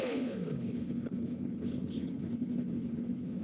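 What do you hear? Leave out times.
Several 1000cc superbike engines idling together while being warmed up, with a steady hum.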